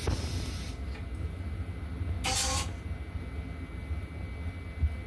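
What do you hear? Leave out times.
An M7 railcar toilet flushing.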